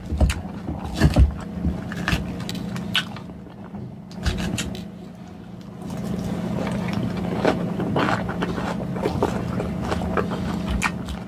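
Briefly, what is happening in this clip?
Close-miked eating of a lettuce salad: irregular crunching and wet chewing, with a fork scraping and clicking against a glass bowl. A steady low hum runs underneath.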